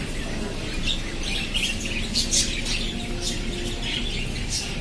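Lovebirds in an aviary chirping and squawking: many short, high-pitched calls in quick succession, several a second.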